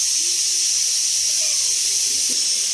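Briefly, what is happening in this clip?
Aluminium pressure cooker being vented by lifting its weight with tongs: a few light metal clicks.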